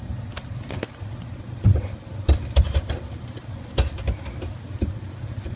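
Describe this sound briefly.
Handling noise as the phone and hands move about inside a kitchen sink cabinet: scattered knocks, clicks and rubbing.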